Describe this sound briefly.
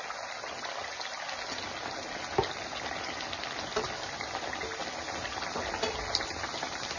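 Moong dal dough pieces deep-frying in hot oil in a kadhai.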